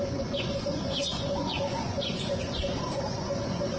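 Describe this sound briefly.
Birds chirping.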